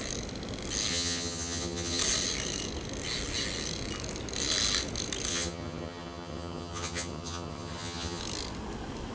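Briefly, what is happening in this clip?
Large spinning fishing reel being wound in repeated bursts while a hooked carp is played, its gears and clicking mechanism giving an uneven ratcheting rasp with short pauses between turns.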